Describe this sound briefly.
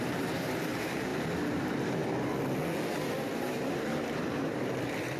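A pack of flat-track racing motorcycles running hard on a tight indoor short track, engines revving up and down continuously, with individual bikes passing close in clear rising and falling sweeps in pitch.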